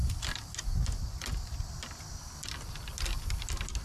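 Footsteps through grass and dry branches, with irregular twig-like clicks and snaps. A low, uneven rumble of wind buffeting or handling noise on the microphone runs under them.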